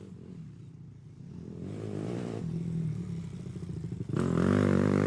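Motorcycle engine running and revving, building in level, with a louder rev that rises and falls about four and a half seconds in.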